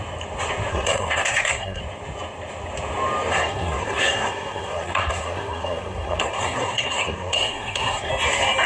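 Eating sounds: a few sharp clinks of chopsticks and a spoon against a dish, and drinking from a can, over a steady low background hum.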